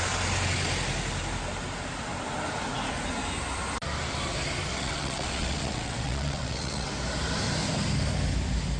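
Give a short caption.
Car engines running as cars drive past in turn, swelling and fading.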